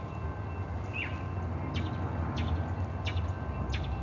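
Small birds chirping now and then: about half a dozen short, high chirps and one falling call about a second in. Under them runs a steady low rumble.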